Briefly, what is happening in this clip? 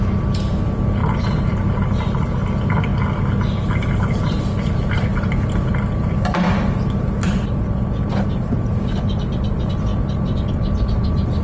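Kitchen tap running into a stainless steel sink as raw beef is rinsed under the stream, with a few sharp knocks.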